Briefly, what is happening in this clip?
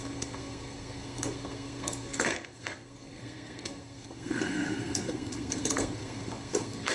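Small metal tools clicking and tapping against the parts of a camera leaf shutter as a screw and gear train are fitted.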